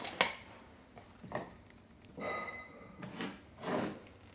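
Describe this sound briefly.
Steel tape measure being worked along a wall: a string of separate clicks and scrapes as the blade is pulled out, set against the wall and let back.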